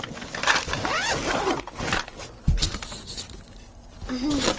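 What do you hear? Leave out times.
Paper and craft scraps rustling and crinkling as they are handled and gathered up off a carpeted floor, in many short bursts.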